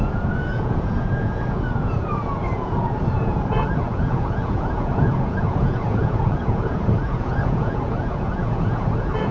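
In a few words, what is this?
siren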